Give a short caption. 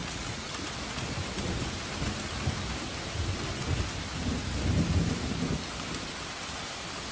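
Steady rain hissing throughout.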